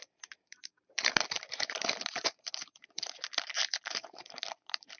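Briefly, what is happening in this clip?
A foil trading-card pack wrapper being torn open and handled: dense crinkling and crackling in long stretches, broken by short pauses.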